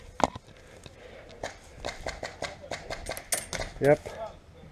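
Airsoft BBs striking the hard surfaces around a pinned-down player: two loud sharp clicks at the start, then a rapid, irregular string of sharp clicks for about two seconds.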